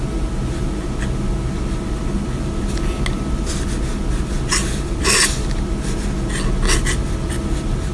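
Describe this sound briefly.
Steel nib of a dip pen scratching across paper in short, irregular ink strokes.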